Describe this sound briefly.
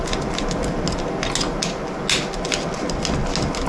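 A small screwdriver tightening the screw terminals on a Honeywell 5816 wireless transmitter's circuit board, clamping the wires in place.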